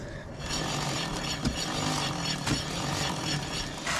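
Aerosol can of Maxima chain wax spraying in a steady hiss onto a motorcycle drive chain, starting about half a second in, with a couple of sharp clicks.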